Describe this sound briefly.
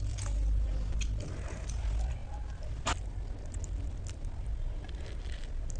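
Hand mixing rice with dal and fried chili chips on a steel plate, heard close up.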